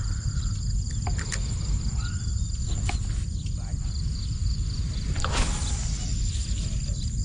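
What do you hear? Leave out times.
Insects trilling steadily on a high pitch over a constant low rumble.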